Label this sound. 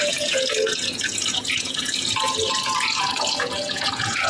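pouring water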